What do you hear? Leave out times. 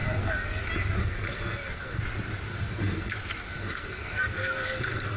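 Wind rumbling on a head-mounted camera's microphone, with faint distant voices and a few isolated clicks.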